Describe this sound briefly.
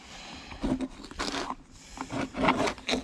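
Handling noise from the video camera being carried and set down on a bucket.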